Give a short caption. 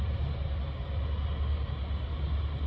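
Steady, heavy low rumble throughout.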